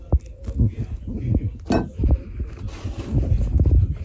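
Close-up biting and chewing of a slice of pizza: irregular soft clicks and low thumps of mouth noise, the loudest near the end.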